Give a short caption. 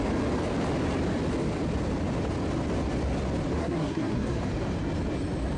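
A long CSX mixed freight train rolling steadily past, loud and continuous, its steel wheels clicking over the rail joints under a heavy rumble of the cars.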